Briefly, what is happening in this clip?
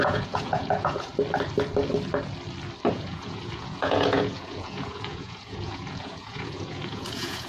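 A wooden spatula stirring and scraping shrimp through thick, simmering sauce in a nonstick frying pan.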